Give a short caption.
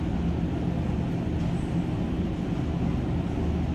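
Steady low hum of running machinery, with no distinct knocks or clicks over it.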